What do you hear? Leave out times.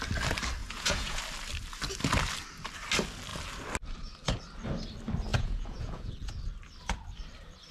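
Bare hands scooping, slapping and patting wet mud while shaping a mud wall, with scattered soft knocks and sharp clicks.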